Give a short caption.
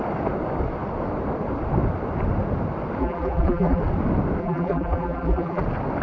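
Rushing river whitewater heard from a kayak, a steady rush of water broken by a few sharp splashes.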